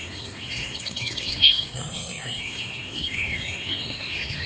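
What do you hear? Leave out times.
Many birds singing at once in a dense, unbroken chorus of overlapping chirps and trills, with a few louder calls standing out. A steady high-pitched buzz runs underneath.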